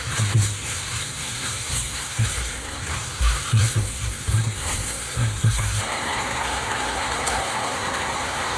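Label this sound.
chopping and frying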